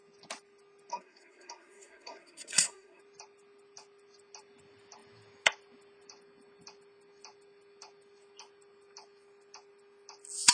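Steady ticking, a little under two ticks a second, over a faint steady hum, with two sharper clicks about two and a half and five and a half seconds in. Near the end a loud click sets off the minute repeater pocket watch, and its hammers begin striking the gongs.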